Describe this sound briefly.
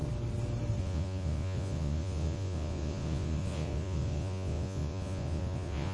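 Steady low mechanical hum of urban background noise, with faint steady tones above it.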